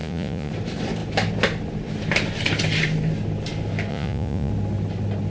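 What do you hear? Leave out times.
Hands handling and fitting parts on a 3D printer's build plate.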